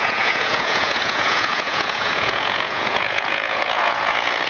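OO gauge model train running close by, its wheels rattling steadily along the track in a fast, dense clatter.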